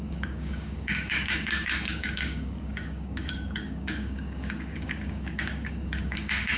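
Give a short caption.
A spoon clinking and scraping against a small ceramic bowl while stirring thick chili sauce marinade: scattered light clicks.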